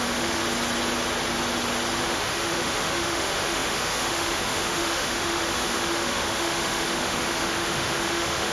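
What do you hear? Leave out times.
Construction machinery running steadily: a constant engine drone with two steady hum tones and no distinct bucket impacts, as an excavator works the soil.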